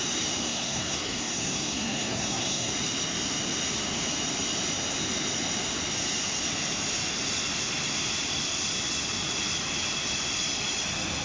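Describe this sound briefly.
English Electric Lightning's Rolls-Royce Avon turbojets whining at idle, with a steady high-pitched whine over a jet roar.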